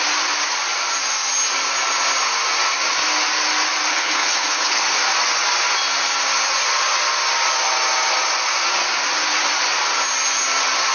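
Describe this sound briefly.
Jobsite table saw running and ripping long fir strips along the fence: a loud, steady motor whine with the blade cutting through wood, its pitch wavering slightly as the board is fed.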